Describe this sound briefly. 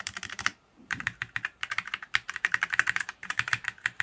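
HyperX Alloy Origins 65 mechanical keyboard being typed on with both hands, keys clacking in quick succession.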